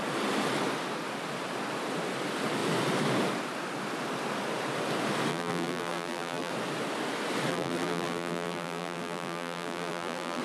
Neringos sav., Lithuania - The Beach at Night
Recordist: Saso Puckovski
Description: On the beach on a calm morning. Waves crashing. Recorded with ZOOM H2N Handy Recorder.